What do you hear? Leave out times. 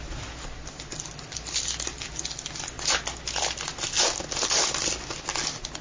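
Foil trading-card pack wrapper being torn open and crinkled by hand.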